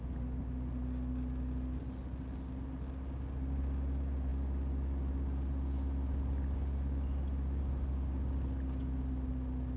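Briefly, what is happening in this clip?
Mazda Roadster driving, with a steady engine drone and road rumble.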